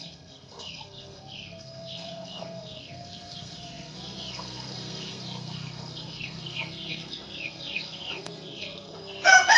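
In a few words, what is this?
rooster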